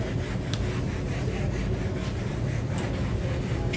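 Felt eraser wiping marker off a whiteboard: a steady, soft rubbing with a few faint scuffs.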